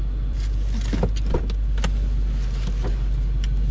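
Steady low rumble of a car running, heard from inside the cabin, with a few soft clicks and rustles of movement, the loudest about one and a half seconds in.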